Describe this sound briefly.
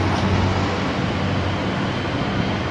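Noto Railway NT800 panorama diesel railcar's engine running at the station, a steady low drone.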